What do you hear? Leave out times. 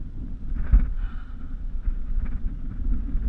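Wind rumbling on the microphone, rising and falling.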